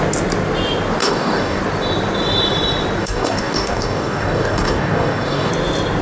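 Plastic vacuum-cupping hand pump clicking as its trigger is worked and it is fitted onto and pulled off the cups on the skin, with two short high squeaks. A steady low hum runs underneath.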